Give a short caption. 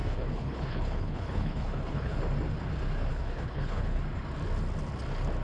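Sport-fishing boat's engine running steadily under way, a continuous low rumble mixed with wind and water noise.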